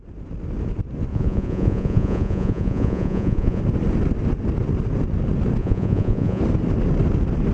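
Wind rushing and buffeting over the microphone of a moving scooter, mixed with engine and road noise, steady throughout after a brief drop in the sound right at the start.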